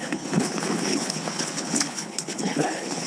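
Wet keepnet mesh rustling and clicking as fish are tipped from the net into a weigh sling, with one sharp slap about half a second in.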